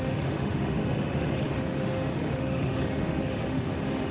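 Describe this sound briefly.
JR Central 313 series electric train running at speed, heard from behind the driver's cab: steady rolling and motor noise on the rails.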